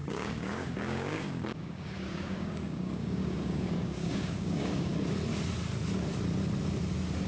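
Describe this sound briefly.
Racing ATV engines revving hard as several quads pass close one after another, the engine note rising and falling with each pass.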